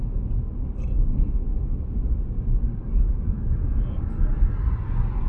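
Car driving at expressway speed: a steady low rumble of tyre and road noise with the engine underneath.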